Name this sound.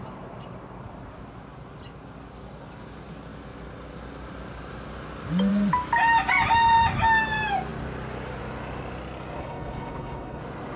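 rooster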